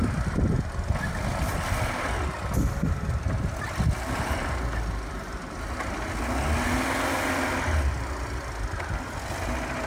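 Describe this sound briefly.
Four-wheel-drive off-road vehicle's engine running and revving in swells as it drives through slushy snow.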